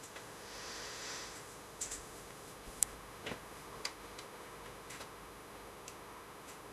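Scattered sharp clicks and ticks over a faint steady hum, with a short hiss about a second in; the loudest click comes about three seconds in.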